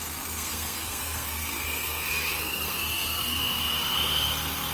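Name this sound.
RC helicopter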